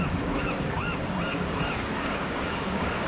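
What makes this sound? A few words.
ocean waves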